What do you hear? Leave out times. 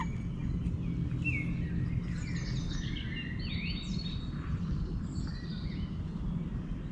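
Several birds singing and calling, many short chirps and warbles.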